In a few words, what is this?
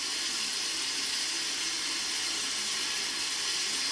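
water tap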